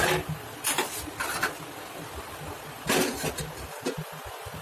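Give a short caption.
Kitchen handling sounds: a few sharp knocks and clatters of cookware and utensils over a low background.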